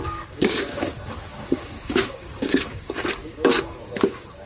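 Metal ladle stirring raw duck pieces and yellow spice paste in a large aluminium pot, knocking and scraping against the pot about twice a second, with wet squelching of the meat between strokes.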